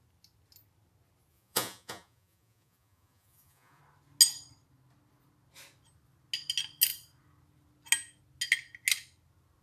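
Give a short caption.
Brass tap parts and a steel ring spanner clinking and clicking against each other while the tap is reassembled. Irregular sharp metallic clicks.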